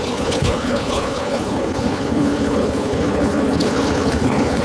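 A mass of wild honeybees buzzing steadily around their exposed comb. A dull thump about half a second in and a few light clicks near the end.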